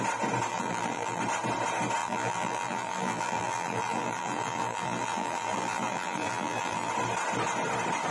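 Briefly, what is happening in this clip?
Live accompaniment of a Bhuta Kola ritual: fast, continuous drumming under a steady, high held note.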